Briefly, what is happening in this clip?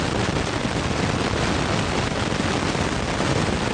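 Steady rushing roar with fine crackle: wind buffeting the camcorder microphone on a small yacht under way.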